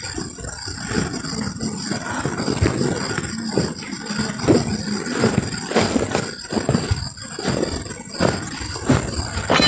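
Footsteps and rustling in grass, faint short knocks scattered through, over a steady high-pitched background whine. A single sharp click about nine and a half seconds in is the loudest sound.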